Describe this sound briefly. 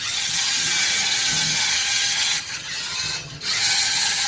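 Small LEGO Mindstorms robot's electric drive motors whirring through their gear trains with a steady high whine as it drives.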